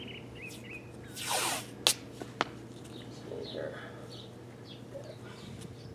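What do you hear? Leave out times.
Small birds chirping in short, repeated calls, over a steady low hum.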